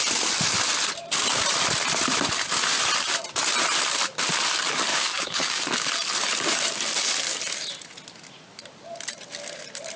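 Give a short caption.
Aluminium foil crinkling and rustling as it is handled and folded by hand.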